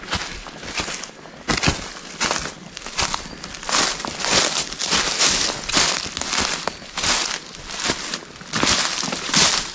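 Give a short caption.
Footsteps crunching through dry fallen leaves on a forest floor at a steady walking pace.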